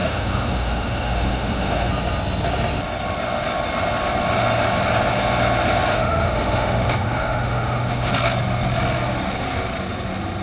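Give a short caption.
Bench grinder running, a rusty steel pipe wrench pressed against the spinning wheel and ground to strip off the rust: a steady rasping grind over the motor's hum, its tone changing several times.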